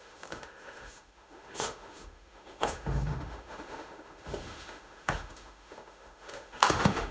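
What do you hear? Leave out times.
Knife being worked into a canvas sneaker, with irregular scrapes, knocks and thuds as the blade cuts and the shoe is pulled at and handled.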